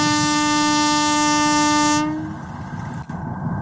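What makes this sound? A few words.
train horn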